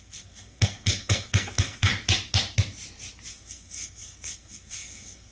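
A hand patting a dog's belly: nine quick pats, about four a second, starting about half a second in, with lighter rubbing of the fur before and after.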